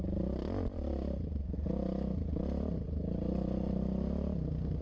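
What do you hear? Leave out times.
Yamaha YZ450F's single-cylinder four-stroke engine revving up and down over and over under riding load, with frequent clattering knocks throughout.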